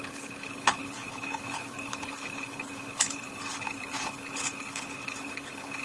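Scattered faint clicks and taps of a small ball-head mount being handled and screwed into the threaded socket on the back of a 7-inch LCD monitor, over a steady faint hum.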